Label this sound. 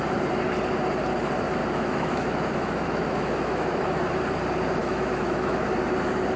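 boat engine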